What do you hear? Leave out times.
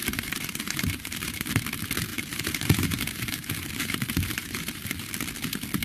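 Steady rain falling, a continuous hiss threaded with many individual drops ticking sharply.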